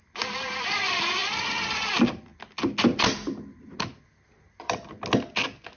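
Milwaukee cordless driver running for about two seconds as it drives a bolt into the lawnmower's plastic air filter housing, followed by a series of sharp clicks and knocks.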